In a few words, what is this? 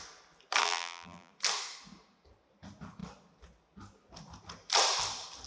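hand claps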